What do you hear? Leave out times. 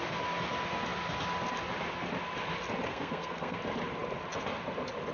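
Two-car electric train passing on the rails, wheels clicking over the rail joints.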